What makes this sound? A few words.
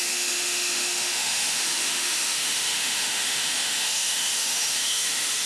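miter saw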